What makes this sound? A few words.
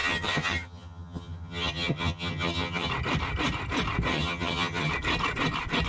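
saw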